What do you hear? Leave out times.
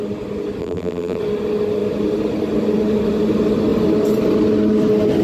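PKP Cargo ET41 twin-section electric locomotive hauling a freight train of car-carrier wagons as it approaches and passes: a steady electric hum from its motors and blowers over the rumble of wheels on rail, growing louder throughout.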